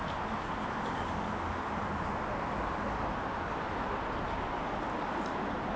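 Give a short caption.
Steady city street traffic noise, with cars going by.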